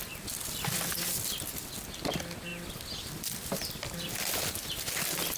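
Hands rummaging through loose potting soil and pulling out dry potato roots and stems: soft rustling with scattered small crackles and clicks, one sharper crack about two seconds in.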